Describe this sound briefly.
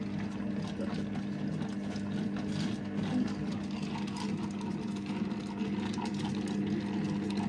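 MasterPro multifunction cooking robot running its cooking program: the motor hums steadily while stirring on speed 1 and heating to 120 °C, with scattered light clicks.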